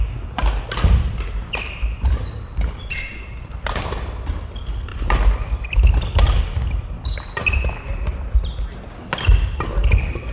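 Badminton rally: a string of sharp racket-on-shuttlecock hits at irregular intervals, with shoes squeaking on the wooden court floor and footfalls thudding.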